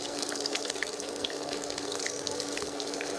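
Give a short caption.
Potato and minced-pork patties frying in hot oil in a pan: a steady, dense sizzle with fine crackling from the bubbling oil, over a steady low hum.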